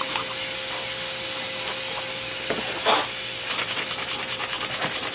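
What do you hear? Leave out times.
Robert Fulton vertical toy steam engine under live steam: a steady hiss of steam escaping from small leaks at the whistle and the cylinder packing, with a few light clicks and knocks.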